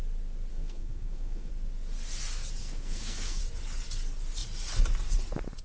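Cabin sound of a 2020 Hyundai Santa Fe pulling away: a steady low rumble from engine and road, with a hiss that swells about one and a half seconds in and fades, and a few knocks and a heavy thump near the end.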